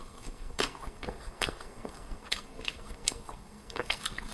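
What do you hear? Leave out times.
Close-miked mouth sounds of biting into and chewing a large slab of soft chocolate sponge cake, with many short, irregular clicks and smacks.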